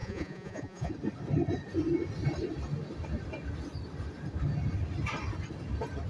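Norfolk Southern freight train's tank cars and covered hopper cars rolling past: a steady rumble of steel wheels on the rails with scattered clanks and knocks.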